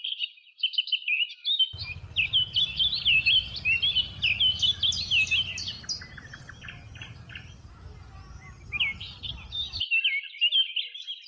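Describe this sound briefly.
Many small birds chirping and twittering in a dense, busy chorus of quick high notes.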